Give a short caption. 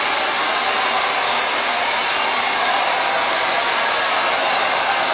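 Handheld hair dryer running continuously at one steady speed while blow-drying hair: an even rush of air with a steady hum beneath it.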